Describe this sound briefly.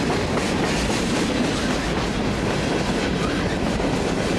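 Freight train of covered hopper cars rolling past close by: a steady, loud rumble of steel wheels on the rails.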